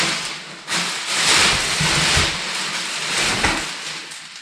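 Packaging rustling and crinkling as it is handled and opened, in uneven surges, loudest about halfway through.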